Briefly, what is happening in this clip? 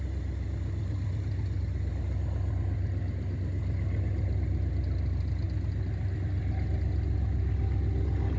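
Freight train on Kenya's Standard Gauge Railway, hauled by two diesel locomotives, approaching along an elevated viaduct.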